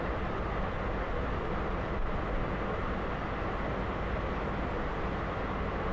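Steady outdoor background noise with a strong low rumble that rises and falls slightly; no distinct events stand out.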